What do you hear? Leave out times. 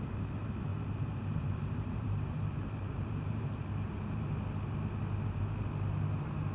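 Oil-fired X-class steam locomotive of the Nilgiri Mountain Railway standing in steam: a steady low hum with a hiss of steam over it.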